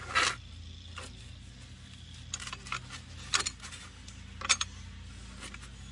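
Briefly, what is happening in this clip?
Nylon rope pulled through metal grommets in a carpet step cover, with the rug handled: scattered short scrapes and rustles.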